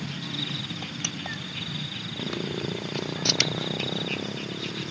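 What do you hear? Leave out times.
Insects chirring in a steady high trill that swells and fades several times, over quiet chewing and mouth sounds of someone eating by hand.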